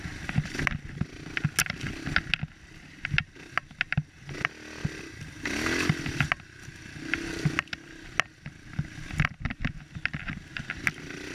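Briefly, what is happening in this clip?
Dirt bike engine ridden over a rough trail, its pitch rising and falling as the throttle opens and closes, with short throttle-offs and frequent clattering knocks from the bike over bumps.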